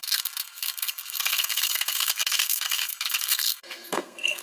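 Hand-operated nut chopper chopping walnuts: a rapid clatter of clicks and rattles. Near the end it gives way to a spoon clinking in a stainless steel mixing bowl.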